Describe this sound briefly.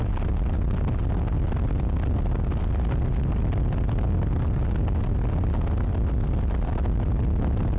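Steady wind noise buffeting the microphone under a thunderstorm: a low, unbroken rumble with hiss above it.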